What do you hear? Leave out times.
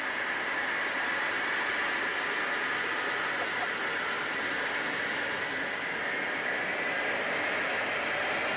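Handley Page Victor's Rolls-Royce Conway jet engines running, heard inside the cockpit.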